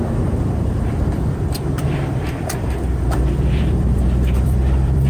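Vehicle engine and tyres on a dirt road, heard from inside the cabin: a steady low drone whose pitch and level rise a little from about three seconds in, with a few light ticks.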